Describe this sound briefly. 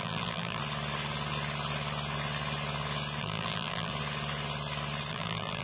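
The drive engine of a 4-inch centrifugal sand dredging pump runs at a steady speed with a constant hum. Sand-and-water slurry gushes from the discharge pipe and splashes onto the sand below.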